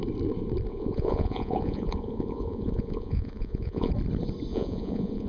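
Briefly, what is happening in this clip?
Muffled underwater rumble and gurgling of moving water, heard through a camera held underwater.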